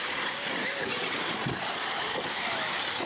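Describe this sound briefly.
Several radio-controlled racing buggies lapping a track, their small high-revving motors rising and falling in pitch as they accelerate and brake, with scattered sharp clicks and knocks.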